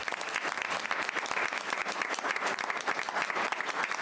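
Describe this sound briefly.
Audience applause.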